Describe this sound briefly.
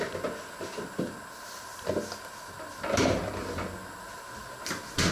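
Red wine from a carton poured and dripping into a steel cooking pot.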